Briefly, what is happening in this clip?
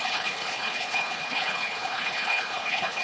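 Lionel O gauge Thomas & Friends Diesel locomotive pulling freight cars past on three-rail track: a steady rolling rumble of wheels and motor.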